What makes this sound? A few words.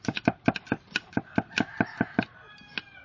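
knife chopping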